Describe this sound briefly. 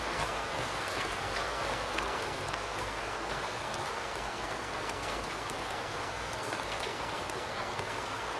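Steady rainfall: an even, dense hiss with individual drops ticking through it.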